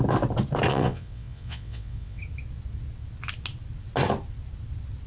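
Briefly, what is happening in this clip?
Small handling noises of painting supplies.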